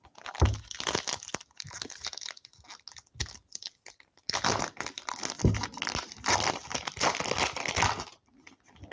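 Shiny wrapper of an Upper Deck hockey card pack crinkling and tearing as it is pulled open by hand, in uneven bursts that grow louder about halfway through and stop a couple of seconds before the end.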